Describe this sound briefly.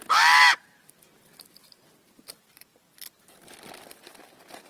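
Common ravens calling with harsh caws while squabbling on the ground.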